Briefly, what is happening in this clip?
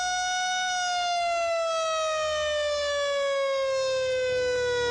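A siren wailing in one long sweep.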